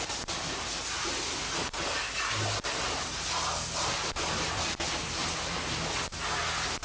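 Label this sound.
hiss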